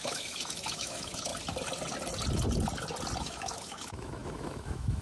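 Water pouring and splashing with small clinks as food is rinsed and drained, stopping about three and a half seconds in. A louder low thump comes near the middle.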